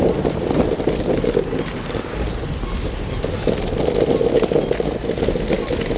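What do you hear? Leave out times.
Electric skateboard rolling over rough asphalt: a steady rumble from the wheels with many small clicks from cracks and bumps in the road, and wind buffeting the microphone.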